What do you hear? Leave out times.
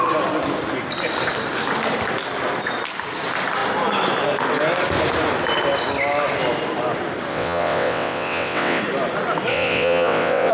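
Celluloid-type table tennis ball clicking off paddles and table during a rally, with further ball strikes echoing from elsewhere in a large hall, and voices in the background.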